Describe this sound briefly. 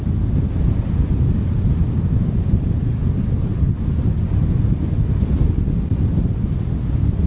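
A car driving along a highway: a steady low rumble of road and wind noise with no changes.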